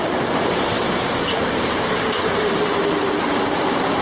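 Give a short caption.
Steady hiss of outdoor background noise.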